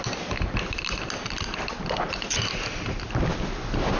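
Quick light clinks from a handheld glass jar of iced drink, ice knocking against the glass, then one dull thump about three and a half seconds in.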